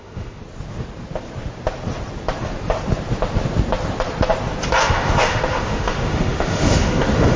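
Chalk writing on a blackboard: a run of short, sharp taps and scrapes about twice a second as words are written, over a low rumble that grows louder.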